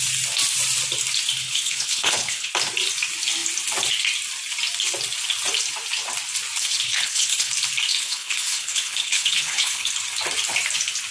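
Marinated chicken tikka pieces deep-frying in hot oil in a kadhai: a steady, dense sizzle with many small crackles and occasional sharper pops as the pieces are turned with a slotted ladle.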